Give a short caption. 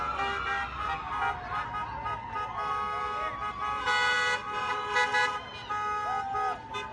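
Several car horns honking at once in long, steady blasts and shorter toots as cars drive slowly past.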